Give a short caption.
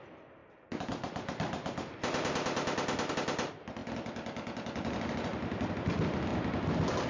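Fully automatic machine guns firing long, rapid bursts from a firing line, several guns overlapping, with brief lulls between bursts.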